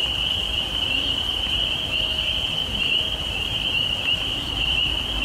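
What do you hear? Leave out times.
A chorus of spring peepers: many high peeps at one pitch that overlap into a steady shrill trill.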